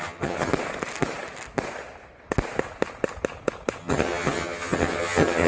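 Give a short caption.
Operaen 104-shot firework battery (cake) with 23 mm tubes firing.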